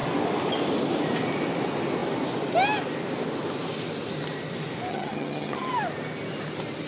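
Two short calls from a long-tailed macaque, most likely the infant: a loud squeal that rises and falls about three seconds in, and a quieter falling call about six seconds in. A high chirp repeats about once a second over steady outdoor background noise.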